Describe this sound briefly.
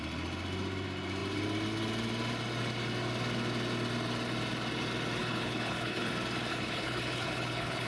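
Diesel engines of farm tractors, a John Deere and a FIAT 1380 DT, running hard under load while plowing wet, muddy ground.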